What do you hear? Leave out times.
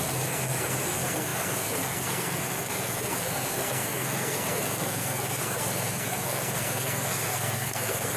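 Steady, even rushing noise of flowing creek water, with a faint low hum underneath.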